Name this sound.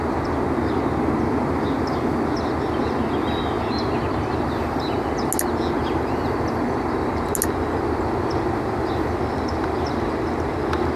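freight train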